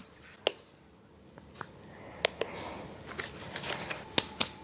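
Handling of small packets and a box on a table: scattered light clicks and taps, several close together near the end, over faint rustling.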